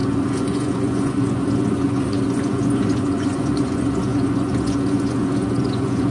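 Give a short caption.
Battered fish frying in oil in a wok over a low flame: a steady sizzle with faint scattered crackles, over a constant low hum.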